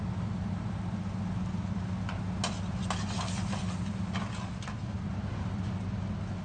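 Steady low mechanical hum of commercial kitchen equipment, with a steel ladle stirring thick gravy in a kadhai and clinking against the pan a few times.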